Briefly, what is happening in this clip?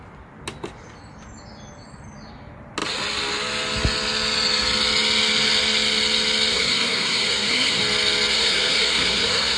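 A couple of clicks.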